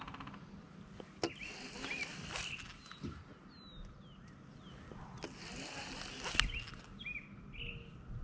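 Small birds chirping in short rising and falling calls over a low rumble of wind on the microphone, with a short rapid rattle at the start and a couple of sharp clicks from handled fishing gear.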